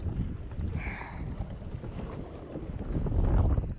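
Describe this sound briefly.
Wind buffeting the microphone and choppy water slapping against a Sea-Doo Fish Pro's hull.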